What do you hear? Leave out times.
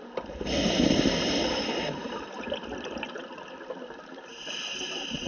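Open-circuit scuba regulator breathing underwater.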